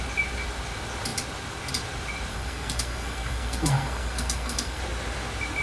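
Scattered quiet clicks of a computer mouse and keyboard, singly or in quick pairs, over a faint steady low hum.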